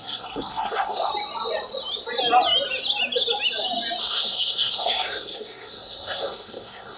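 Many caged azulões (ultramarine grosbeaks) singing at once, their high warbled phrases overlapping into a continuous chorus that dips briefly about five and a half seconds in.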